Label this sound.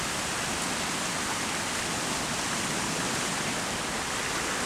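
surf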